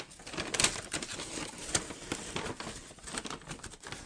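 A large white paper bag rustling and crinkling as it is handled, unfolded and lifted, a dense run of irregular crackles.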